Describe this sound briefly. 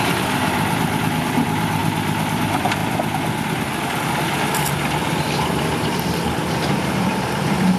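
Heavy diesel engine running steadily at low revs.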